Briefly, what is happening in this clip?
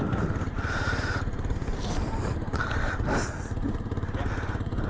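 ATV engines running as the quads ride slowly along a dirt track: a steady engine rumble.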